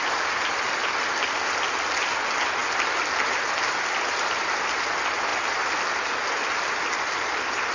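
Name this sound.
applause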